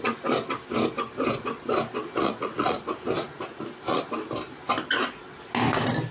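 Large dressmaking shears cutting through printed shirt fabric, the blades snipping in a run of short, sharp clicks about three a second. A brief, louder scraping rustle comes about five and a half seconds in.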